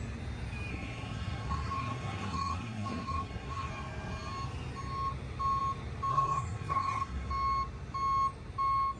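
Flatbed tow truck backing up. Its reversing alarm starts beeping about one and a half seconds in, steady and evenly spaced at roughly one and a half beeps a second, and grows louder as the truck nears, over the low rumble of its engine.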